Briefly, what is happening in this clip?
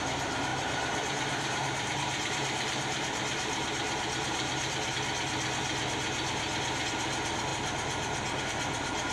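Wood-processing machinery running steadily in a wooden stick factory: a loud, even mechanical drone with a few held tones in it.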